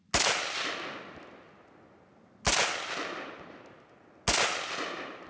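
Three single shots from an AK-47-pattern rifle, spaced about two seconds apart, each followed by a long echo that fades over a second or more.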